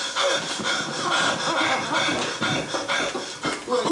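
A woman panting: a run of quick, heavy, breathy breaths.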